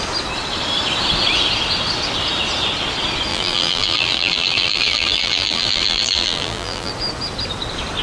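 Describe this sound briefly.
Small birds chirping and singing continuously.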